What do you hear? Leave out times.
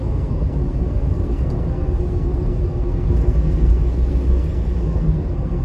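Steady low engine and road rumble inside the cab of a small delivery truck on the move.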